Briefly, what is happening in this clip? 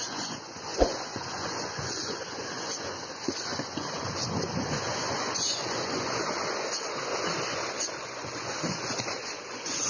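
A crowd of pangas catfish splashing at the pond surface as they feed: a continuous churning of water with many small slaps and splashes.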